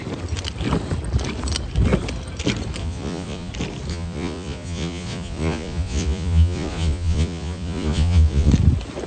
Soundscapes > Urban
Walking to car and driving ambience
A simple stereo recording of walking to my car and driving away. Recorded on iPhone SE (3rd Gen).